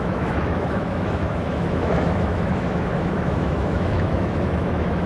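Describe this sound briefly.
Steady low drone of a small general cargo ship's diesel engine as it passes, under an even hiss of wind and sea.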